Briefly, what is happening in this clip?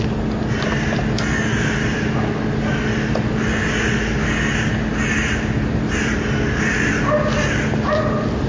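Birds calling outside in short repeated calls, often two or three together, over a steady low hum.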